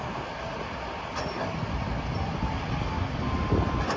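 Large Caterpillar 352F hydraulic excavator at work: a steady, heavy diesel-and-hydraulic rumble, with a couple of faint metallic clanks.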